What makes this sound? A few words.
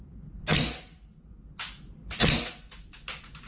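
airsoft pistol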